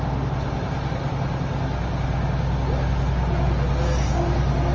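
Cabin of a moving Class 156 diesel multiple unit: the diesel engine's steady low drone mixed with wheel-on-rail running noise, getting a little louder over the last couple of seconds.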